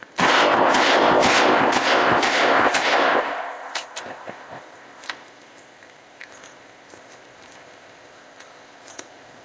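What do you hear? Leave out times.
Alfa Proj Model 3561 revolver with a 6-inch barrel firing .357 Magnum rounds.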